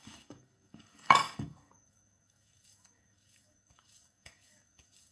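Kitchen dishes and utensils knocking and clinking: a few light knocks, then one louder clatter with a short ring about a second in, followed by scattered faint ticks.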